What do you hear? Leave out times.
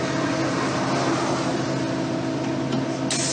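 Cabin noise of a city transit bus under way.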